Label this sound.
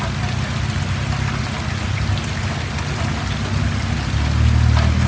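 diesel locomotive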